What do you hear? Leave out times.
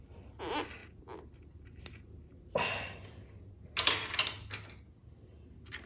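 Irregular small clicks and light taps from hands working the front brake lever, brake-light switch and its wiring on a motorcycle handlebar.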